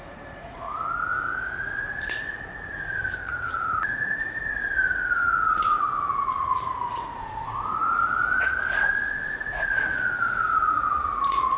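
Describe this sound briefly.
An emergency-vehicle siren wailing, its pitch sliding slowly up and down.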